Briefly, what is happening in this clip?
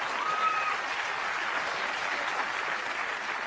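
Studio audience applauding after a punchline.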